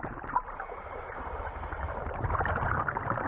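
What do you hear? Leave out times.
Underwater sound of scuba breathing.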